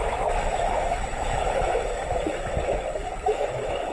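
Water rushing and gurgling, as heard underwater in a swimming pool, a steady even noise that slowly gets quieter.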